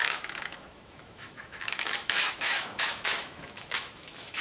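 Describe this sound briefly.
Red plastic backing liner being peeled off strips of double-sided adhesive tape and handled.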